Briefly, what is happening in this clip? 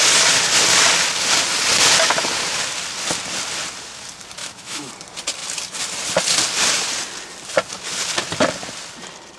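Plastic bags and sheeting rustling and crinkling in repeated swells, with scattered clicks and light knocks, as things are handled and shifted about.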